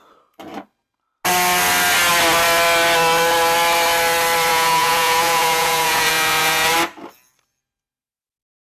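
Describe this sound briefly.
Pneumatic reciprocating air saw cutting through the fender's sheet metal.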